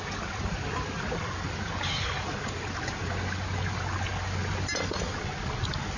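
A single sharp clink about four and a half seconds in, against a low steady hum.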